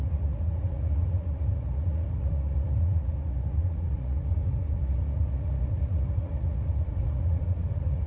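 A car travelling at highway speed, heard from inside the cabin: a steady low rumble of road and engine noise.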